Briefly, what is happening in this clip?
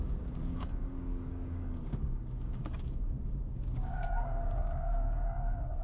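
Pickup truck swerving hard through a handling test: the tyres squeal in several bursts over the engine's rising and falling note and a steady road and wind rumble, with a few short clicks.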